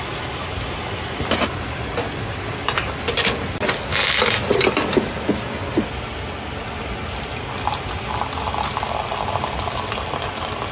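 A few clinks and knocks as an enamel coffee pot is handled, then from about eight seconds hot coffee pouring from the pot into a glass mug for about four seconds, over a steady low rush.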